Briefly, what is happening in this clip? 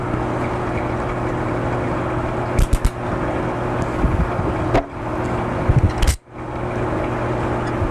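Steady machine hum with a low drone, the constant equipment noise of the room, with a few small sharp clicks from pliers working a spring hose clamp onto the tubing.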